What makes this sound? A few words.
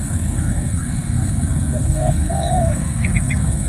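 bird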